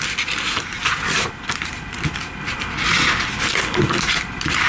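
Paper envelopes being handled, shuffled and slid across a cloth-covered table: a dry rustling with a few sharp taps, busier in the last couple of seconds.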